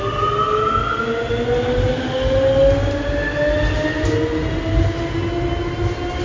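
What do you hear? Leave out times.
Lille VAL driverless rubber-tyred metro train pulling away.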